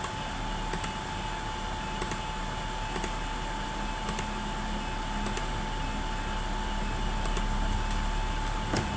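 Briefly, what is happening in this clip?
Computer mouse clicking: about nine sharp single clicks at uneven intervals as curves are picked one by one, over a faint steady tone.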